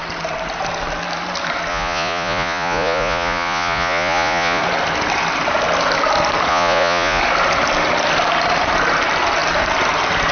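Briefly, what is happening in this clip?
Steady rushing, stream-like running-water noise.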